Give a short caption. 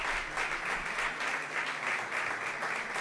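An audience applauding, a steady patter of many hands clapping at once, at the close of a lecture.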